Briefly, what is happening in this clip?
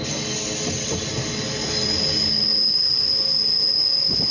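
Bernina Express train running on the mountain line.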